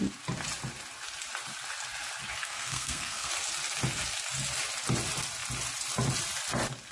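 Cooked rice sizzling in hot oil in a frying pan while a wooden spatula stirs it, with a few sharp knocks and scrapes of the spatula against the pan.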